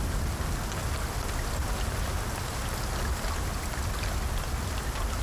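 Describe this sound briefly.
Steady rain falling, with scattered drop ticks over a low rumble.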